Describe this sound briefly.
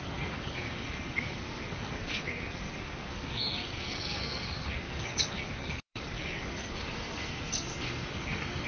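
Outdoor nature ambience: a steady hiss with small birds chirping throughout and a few sharp, high chip notes.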